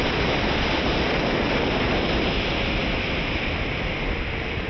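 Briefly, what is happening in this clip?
Airflow rushing over the onboard camera's microphone on a 3.6 m RC glider in gliding flight.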